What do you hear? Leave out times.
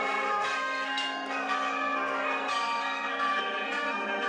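A ring of new Ecat-cast church bells in E-flat major swinging on their wheels and striking in rapid overlapping succession, rung alla romana, heard close up in the bell chamber.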